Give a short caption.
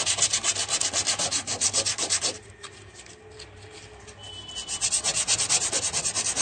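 120-grit sandpaper scraping back and forth over hardened body filler on a car panel, in fast, even strokes, with a few short pauses.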